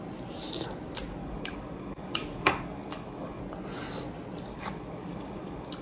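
Close-miked eating sounds from people eating saucy shrimp by hand: wet chewing, lip smacks and sucking at fingers and shrimp, with scattered small clicks, two sharper ones about two seconds in.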